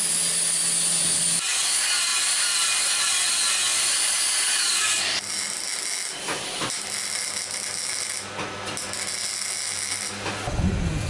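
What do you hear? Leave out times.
Angle grinder grinding a steel wheel rim.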